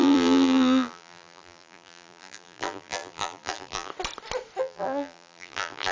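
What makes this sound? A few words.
baby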